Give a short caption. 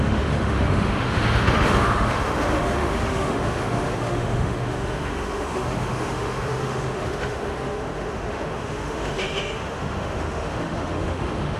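Wind rushing over the camera microphone and tyre noise while riding a bicycle.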